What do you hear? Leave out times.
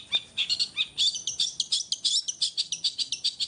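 Caged long-tailed shrike (cendet) singing without a break in a fast, rapid-fire stream of chattering notes.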